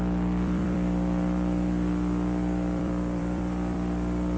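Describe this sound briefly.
Steady electrical hum and buzz holding one pitch, with a dense stack of even overtones that does not change.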